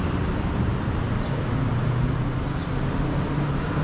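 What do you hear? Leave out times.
Steady city traffic noise: a low hum of engines and road noise, with a few faint ticks.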